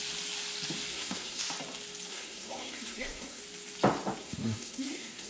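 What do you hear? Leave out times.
Sliced white onion sizzling in hot oil in a nonstick skillet, with a spatula scraping and tapping against the pan now and then as it is stirred.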